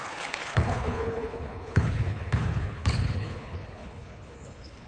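Basketball bouncing on the court: a few separate thuds from about half a second in, with faint voices behind.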